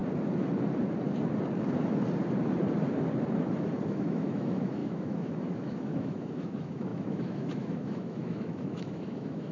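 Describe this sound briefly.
Muffled rush of wind against a ski helmet during a downhill run, heard from a phone tucked under the helmet.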